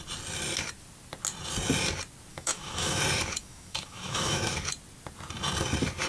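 Craft knife drawn along a steel rule through very thin card on a cutting mat: about five light, scratchy strokes, each roughly a second long, with a few small clicks between them. It is several light passes rather than one heavy cut, so as not to warp the thin card.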